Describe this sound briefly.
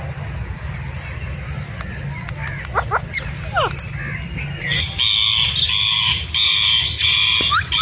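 Rose-ringed parakeets giving scattered soft chirps.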